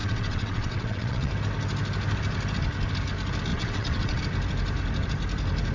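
Small boat's outboard engine running steadily while the boat cruises along the river, with a fast, even beat.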